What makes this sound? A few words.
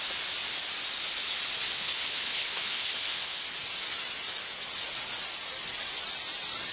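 steam locomotive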